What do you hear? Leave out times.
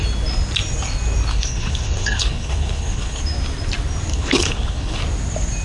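Someone eating noodle soup with chopsticks: faint chewing, with a few light clicks of the chopsticks against the bowl.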